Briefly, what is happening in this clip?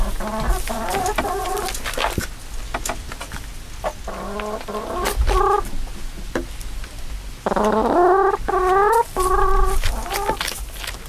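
Hens clucking and calling in several bouts of drawn-out, wavering calls while they dust bathe together in loose dirt.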